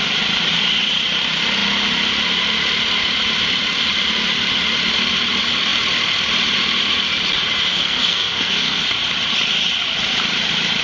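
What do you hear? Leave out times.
Go-kart engines running at race pace, heard from on board a kart in close company with others.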